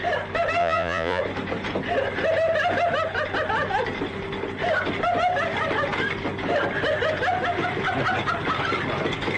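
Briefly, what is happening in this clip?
A woman and a man laughing in long, continuous bouts.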